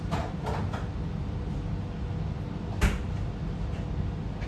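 Low steady room hum with a single sharp knock about three seconds in.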